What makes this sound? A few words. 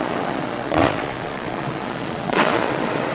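fireworks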